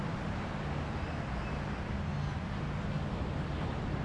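Steady low rumble of wind on the microphone mixed with the wash of surf.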